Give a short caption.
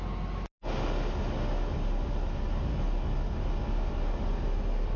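Farm tractor diesel engines running, heard in several short cuts.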